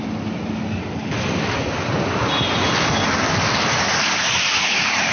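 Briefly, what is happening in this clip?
A vehicle passing on a rain-soaked road, its tyres hissing through the water.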